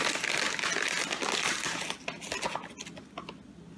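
Protein-powder sample packet crinkling and rustling as it is handled: dense rustling for about two seconds, then a few lighter rustles and clicks that die away.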